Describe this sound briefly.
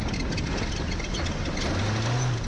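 Ultra4 Jeep Comanche race truck's engine running under load on a dirt course.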